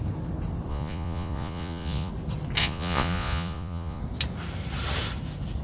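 Reverse light switch being unscrewed by hand from a Nissan Micra K12 gearbox casing: a few light clicks about halfway through and a short rustle near the end, over a steady low rumble.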